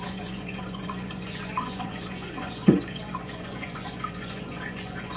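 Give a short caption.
Aquarium filter trickling and dripping water into the tank over a steady low hum from its pump, with a few short knocks.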